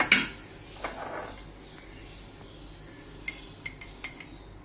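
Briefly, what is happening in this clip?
Steel spoon clinking and scraping against glass bowls.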